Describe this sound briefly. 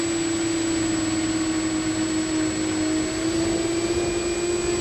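TBS Discovery Pro quadcopter's electric motors and Graupner propellers running in flight, a loud steady whine heard from on board.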